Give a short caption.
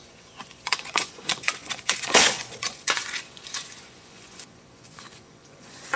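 Machete chopping and splitting green bamboo: irregular sharp strikes.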